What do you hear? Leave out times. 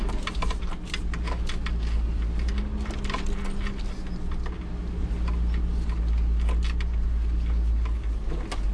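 Mercedes G-Class driving slowly over rough woodland ground: a deep steady engine rumble at low revs that rises briefly a few times, with many sharp clicks, cracks and rattles from the body and from twigs and branches.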